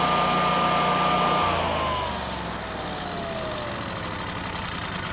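Generac home standby generator's G-Force engine running with a steady whine. About one and a half seconds in, the whine falls in pitch and the engine winds down as the generator is switched off.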